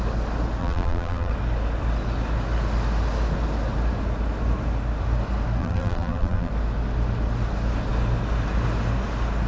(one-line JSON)
{"title": "from/behind window, Novigrad, Croatia - winter morning", "date": "2012-12-28 10:07:00", "description": "winter sound scape, waves, seagulls, fishing boats, masts", "latitude": "45.32", "longitude": "13.56", "timezone": "Europe/Zagreb"}